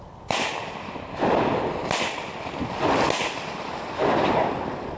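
Three shotgun shots fired at ducks, about a second and a half apart, each followed about a second later by a rolling echo.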